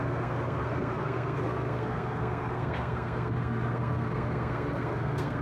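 Steady machine hum with an even airy hiss over it, unchanging throughout, with a few faint ticks.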